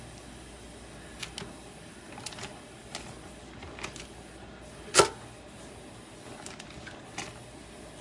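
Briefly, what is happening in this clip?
Scattered light clicks and taps of metal kitchen tongs setting raw chicken wings into a parchment-lined air fryer basket.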